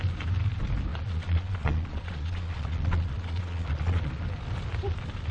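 Trike tyres rolling over a gravel path: a steady low rumble with many small crackles and pops of loose stones.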